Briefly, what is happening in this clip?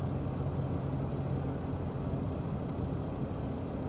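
Brantly B-2B light helicopter flying past.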